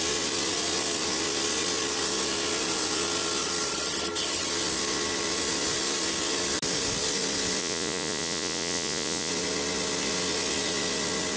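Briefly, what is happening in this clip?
Gravity-feed pneumatic spray gun hissing steadily as it sprays wood finish, over a steady low hum.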